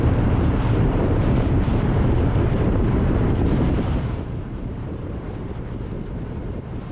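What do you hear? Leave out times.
Motorcycle on the move, its engine running under heavy wind rush on the microphone.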